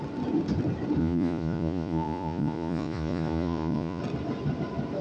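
Electric commuter train heard from inside the car as it pulls out: a steady rumble of wheels on rail with irregular low knocks, and a faint whine that comes and goes.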